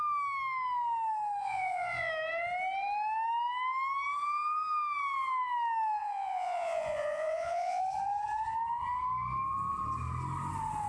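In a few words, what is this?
siren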